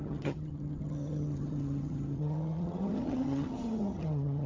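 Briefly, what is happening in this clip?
Turbocharged classic Mini's engine heard from inside the cabin on the move: running steadily.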